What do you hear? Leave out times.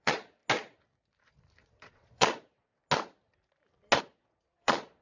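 Rapid pistol fire from an STI competition pistol during a practical shooting stage: about twenty shots, mostly fired in quick pairs with short gaps between strings, and steel targets clanging when hit.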